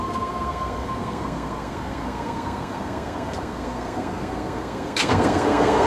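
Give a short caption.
BART train heard from inside a passenger car.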